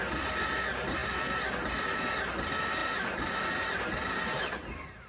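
A 1990 Jeep Comanche's straight-six being cranked over by the starter motor without firing, its fuel pump relay and coil pulled for a compression test of cylinder 2. The steady cranking stops about four and a half seconds in.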